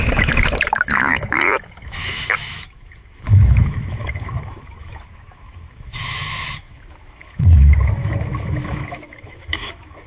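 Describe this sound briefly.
Water splashing, sloshing and gurgling against a camera as it moves between underwater and the surface.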